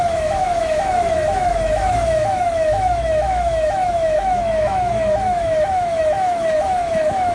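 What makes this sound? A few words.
siren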